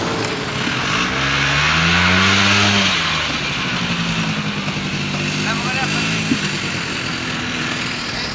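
Snowmobile passing close by: its engine note climbs to a peak about two and a half seconds in, with a loud hiss over it, then drops away. A steadier, lower engine hum follows as it carries on.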